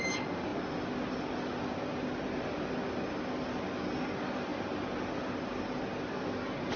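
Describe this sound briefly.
Multi-spindle CNC wood lathe running, its spindle motors humming steadily while the cutters work curved wooden chair legs.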